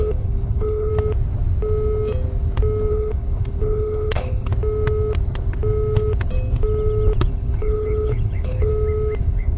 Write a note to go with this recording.
Phonography composition which describes Polish (Mazovia Province) rural soundscape.